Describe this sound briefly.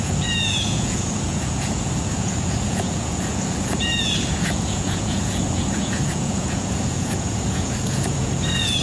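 Fixed-blade knife shaving thin curls off a stick of split wood, faint scraping strokes.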